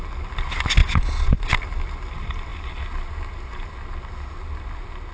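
Land yacht rolling across a dry lake bed: a steady low rumble, broken by four sharp knocks between one and two seconds in.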